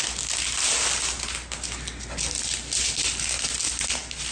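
Crinkling of plastic strips of sealed diamond-painting drill bags being handled, in irregular bursts, with a few sharper clicks near the end.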